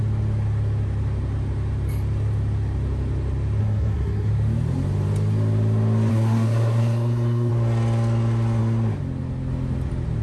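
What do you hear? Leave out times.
Straight-piped, catless exhaust of a 2015 Ford Taurus Limited: a steady cruising drone.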